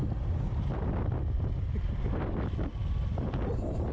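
Loud, steady wind buffeting the microphone of a camera carried on a moving motor scooter, a low rumbling roar that flutters without a break.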